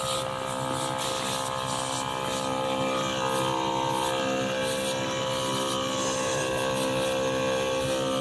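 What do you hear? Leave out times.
Knapsack sprayer's small electric pump motor running with a steady buzz while it sprays insecticide onto seedlings.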